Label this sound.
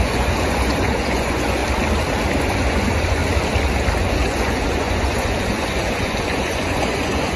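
stream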